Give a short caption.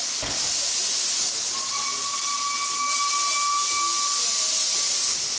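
Steady hiss of escaping steam from the 231 G 558 Pacific steam locomotive.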